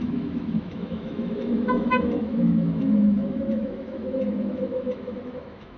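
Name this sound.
car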